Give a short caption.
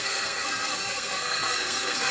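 Table saw ripping a thin strip off the edge of a birch board: a steady, loud cutting noise over the whine of the blade. It is a jointing pass, trimming the edge straight.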